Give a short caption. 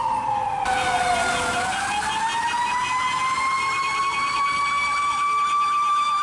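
Fire truck sirens.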